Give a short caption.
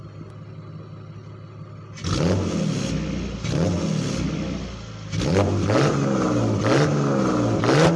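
BMW E46's engine through aftermarket Supersprint headers and a full stainless-steel exhaust, heard at the quad tailpipes: idling.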